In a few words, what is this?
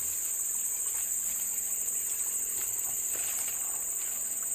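crickets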